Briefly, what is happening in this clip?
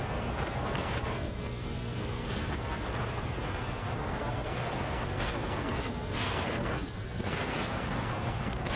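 Wind buffeting the microphone over a steady, low engine drone, as when riding in a moving vehicle.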